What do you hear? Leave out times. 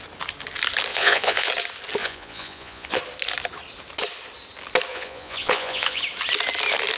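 An axe strikes again and again into a log being split lengthwise.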